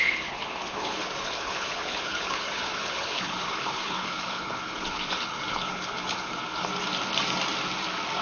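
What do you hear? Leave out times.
Shower running: water spraying from the shower head and splashing steadily.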